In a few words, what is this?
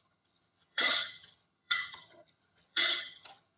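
steel plate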